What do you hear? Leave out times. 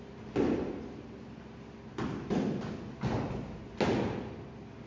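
Soft-kit padded swords striking foam shields and padding in a sparring bout: about ten dull thuds at uneven intervals, some in quick pairs, each echoing in a large hall.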